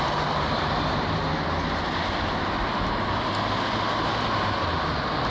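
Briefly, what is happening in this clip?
Steady road traffic: cars driving through a junction, with engine rumble and tyre noise.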